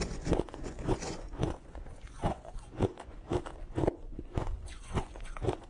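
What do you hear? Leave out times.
Crushed ice chewed between the teeth close to the microphone: a rapid, continuous run of crisp crunches and crackles, with a metal spoon scraping through crushed ice in a plastic tub.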